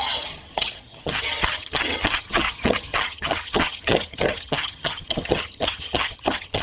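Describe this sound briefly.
A hand squeezing and kneading raw snakehead fish slices with egg white, salt and starch in a ceramic bowl.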